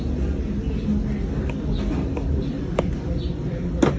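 iPad stylus tip tapping on the tablet's glass screen: two sharp taps, about 2.8 and 3.8 seconds in, the second louder, with a few fainter touches, over low steady background noise.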